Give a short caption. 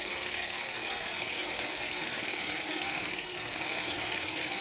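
Benchtop metal lathe running steadily with a motor hum, its tool taking light cuts on a spinning yellowheart blank.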